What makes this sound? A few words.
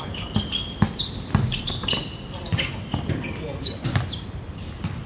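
basketball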